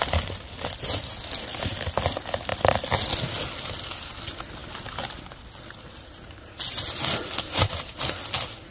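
Soft crackling and rustling of dry grass, twigs and leaf litter as a hand loosens and lifts a porcino mushroom from the ground, with a louder spell of crackling about seven seconds in.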